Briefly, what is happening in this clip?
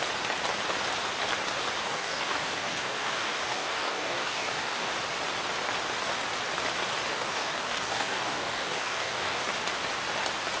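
Light rain falling steadily: an even hiss with a few louder drops tapping now and then.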